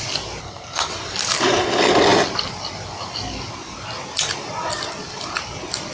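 Close mouth sounds of a person eating pancit canton (fried instant noodles): slurping noodles in, with the loudest slurp about one and a half seconds in, then chewing with small wet clicks.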